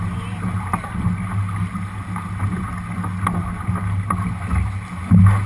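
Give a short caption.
Water rushing and slapping along the hull of a Lightning sailing dinghy, picked up by a deck-mounted action camera, with scattered knocks and thumps from crew and fittings.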